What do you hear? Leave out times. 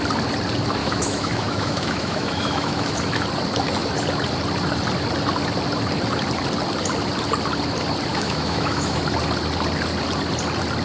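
Steady background hiss with a faint high whine and low hum, and a few faint ticks here and there.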